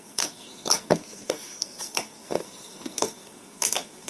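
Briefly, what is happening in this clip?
Homemade butter slime being poked and squeezed by hand.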